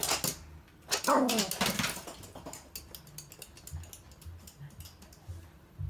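Toy poodle barking briefly in the first two seconds, the last call falling in pitch. Then many light clicks of dog claws on a hard floor as the dogs walk.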